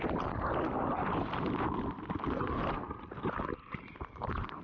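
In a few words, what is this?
water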